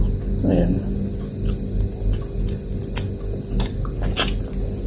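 Fingers peeling the shell off a cooked shrimp, with small crackling clicks, then biting into it and chewing. The loudest click comes near the end, as the shrimp goes into the mouth; a brief murmur comes about a second in.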